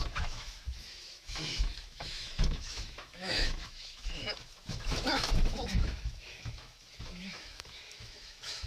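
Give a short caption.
Scuffling and irregular thumps of people wrestling on a mattress, with grunting.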